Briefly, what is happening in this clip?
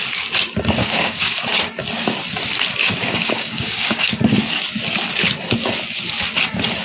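A gloved hand kneading and squeezing raw minced chicken mixed with mashed potato and spices in a ceramic bowl, giving irregular short squishing and glove-handling noises. A faint steady hum runs underneath.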